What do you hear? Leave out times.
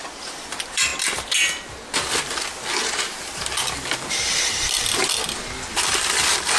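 Reinforced construction foil crinkling and thin steel wire scraping and ticking as the wire is pulled and twisted by hand around a foil-wrapped carcass.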